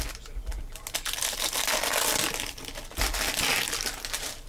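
Foil trading-card pack wrappers crinkling as they are handled, in several bursts.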